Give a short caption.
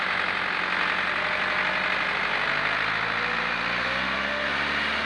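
A Massey Ferguson MF 265 tractor's three-cylinder diesel engine runs hard under load, hauling a heavily loaded soil trolley through soft dirt. Its engine speed rises and falls several times as it strains.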